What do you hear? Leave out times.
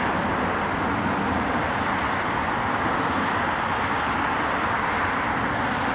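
Steady roar of an Airbus A319-112's twin CFM56 turbofan engines at climb thrust as the jet climbs away after takeoff.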